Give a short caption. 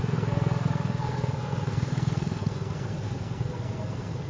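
A motor vehicle engine running nearby.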